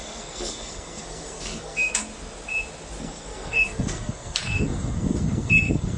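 Otis lift car buttons being pressed, each press answered by a short high beep: about five beeps with a few sharp clicks. A low rumble rises around the middle and stops a little after five and a half seconds in.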